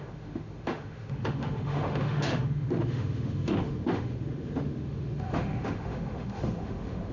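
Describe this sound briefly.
A run of sharp clicks and knocks from handling a desktop printer: a cable plugged in and a sheet of paper set into its rear feed tray.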